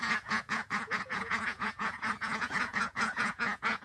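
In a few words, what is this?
duck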